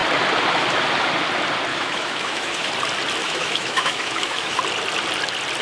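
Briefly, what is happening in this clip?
Pork tomahawk steak sizzling over charcoal in a small folding camp stove: a steady hiss dotted with fine crackles and pops from the fat and coals.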